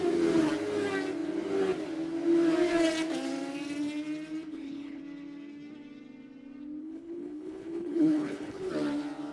Gold Cup 2020 ... classic superbikes practice ... Memorial Out ... dpa s bag Mixpre3
11 September, 13:11